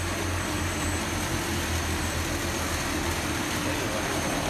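Automatic bottle-filling line with a multihead weigher running: a steady mechanical hum and whir with a constant low drone underneath.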